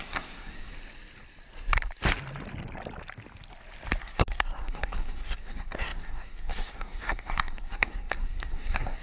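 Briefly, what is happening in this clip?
Seawater sloshing and splashing around a surfboard as a surfer paddles by hand through small broken waves, close to the water. Irregular splashes of the paddling strokes run through it.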